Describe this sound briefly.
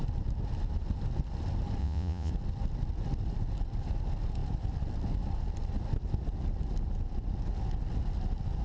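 Steady rush of airflow over a camera mounted on a hang glider's wing in flight, strongest in the low end.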